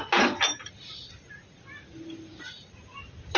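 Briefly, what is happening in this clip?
Metal hand tools clinking.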